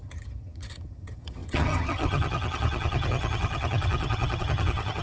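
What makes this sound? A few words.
engine cranking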